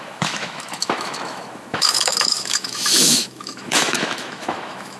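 Snap-pop fireworks cracking on pavement: a string of sharp pops, the loudest about two seconds in and followed by a short clinking rattle.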